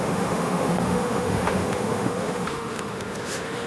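Honeybees buzzing in flight: a faint, steady hum.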